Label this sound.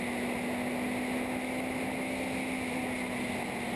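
motorboat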